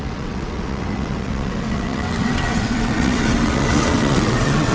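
Steady low engine rumble with a faint hum. It swells over the first couple of seconds, then holds.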